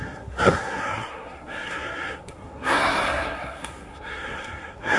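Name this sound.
breathing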